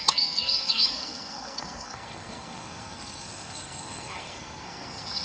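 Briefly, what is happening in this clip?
White-whiskered laughingthrush calling.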